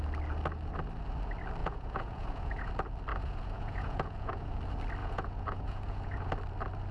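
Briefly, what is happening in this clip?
Triumph TR5's 2.5-litre straight-six engine running while driving on a wet road, heard from inside the car, with tyre and wind noise and rain ticking on the windscreen. The engine note shifts in pitch a few times as the speed changes.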